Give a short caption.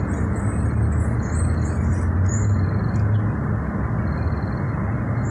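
Steady low outdoor rumble with faint bird chirps scattered through it.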